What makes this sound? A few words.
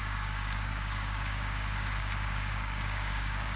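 tractor engine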